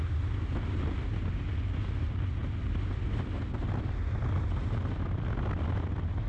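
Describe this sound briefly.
Strong crosswind buffeting the microphone of a GoPro on a moving motorcycle, a loud, steady low rumble with hiss above it.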